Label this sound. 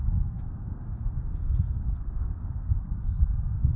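wind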